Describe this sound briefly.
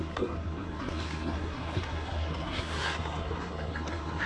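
Steady wind on the microphone and water against a kayak hull, with a few faint knocks from gear.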